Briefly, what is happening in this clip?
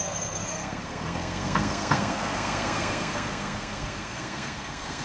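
Suzuki GSX1300R Hayabusa's inline-four engine through an SP Tadao Super Combat aftermarket exhaust, running loud and low as the bike pulls away.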